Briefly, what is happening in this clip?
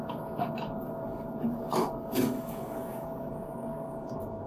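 Basket holder being clicked onto the spindle of an Elma Elmasolvex RM watch cleaning machine: a few sharp clicks and knocks.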